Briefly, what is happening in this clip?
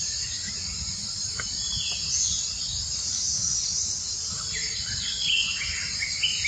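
Forest ambience: a steady high drone of insects with birds chirping here and there.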